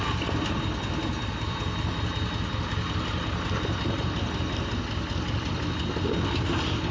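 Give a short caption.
A classic Ford Bronco's engine running steadily at low revs as the truck crawls nose-down over a rock ledge.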